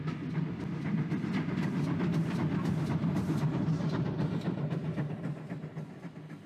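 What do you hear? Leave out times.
GWR 14xx class 0-4-2 tank engine 1450 and its auto coach running past.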